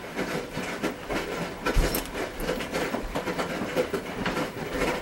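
Small retainer parts clicking and rattling in a plastic lid as fingers pick through them, with a sharper knock about two seconds in.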